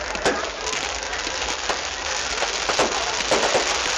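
Fireworks bursting and crackling: a sharp bang about half a second in, then a dense run of short cracks and pops that grows busier towards the end.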